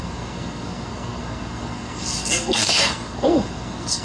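A woman sneezes once, about three seconds in: a short voiced build-up and then a loud, sharp burst of breath, followed half a second later by a brief voiced sound, over a steady low hum.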